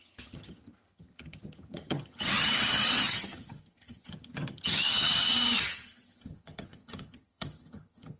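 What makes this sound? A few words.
cordless drill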